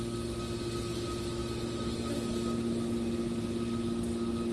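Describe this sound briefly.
Hydraulic scrap metal baler's power unit running: a steady machine hum with a constant low whine over a background hiss.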